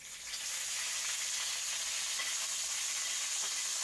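Fresh curry leaves sizzling in hot oil with cumin and mustard seeds in a kadai. The sizzle swells within the first second to a loud steady hiss with a few pops, and a spatula stirs the pan near the end.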